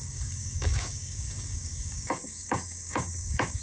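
Kitchen knife slicing an onion on a plastic cutting board, short sharp chops about two to three a second starting in the second half. A steady high insect drone runs underneath.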